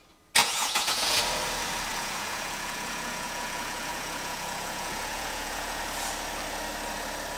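Mercedes Sprinter 4x4 van's engine starting about half a second in, then idling steadily.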